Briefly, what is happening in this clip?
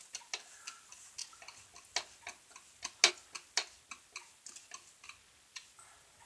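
Irregular small clicks and taps of hands working plastic and screws on a ceiling smoke alarm mounting plate.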